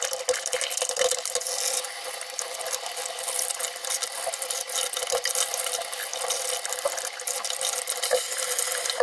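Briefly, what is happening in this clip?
Toothbrush bristles scrubbing a plastic washing-machine detergent drawer in quick, scratchy back-and-forth strokes.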